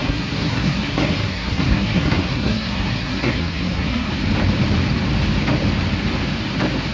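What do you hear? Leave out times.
Heavy rain heard from a moving vehicle: a steady rain hiss over a low rumble of the vehicle and its tyres on the wet road, dotted with many small raindrop taps.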